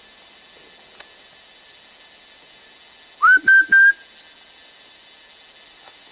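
Three quick, loud blasts on a whistle about three seconds in, the first sliding up in pitch and the other two held on one note: a handler's whistle signal to a working springer spaniel.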